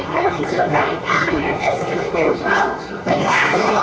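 Girls' voices shouting and calling out to each other in a string of short, high-pitched calls.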